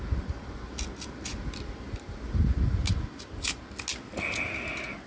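Snap-off utility knife and a taped cardboard package being handled: a string of sharp clicks, a low knock about two and a half seconds in, and a brief scraping sound near the end.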